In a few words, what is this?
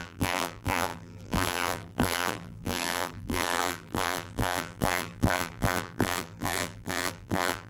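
pet hair remover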